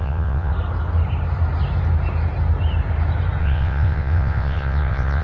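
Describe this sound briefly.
Outdoor dawn ambience: birds chirping faintly and sporadically over a steady low rumble.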